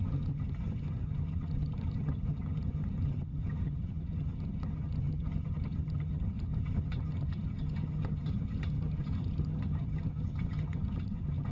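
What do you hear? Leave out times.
Four-cylinder dirt-track race car's engine running as the car drives, heard from inside the cockpit: a loud, steady low drone.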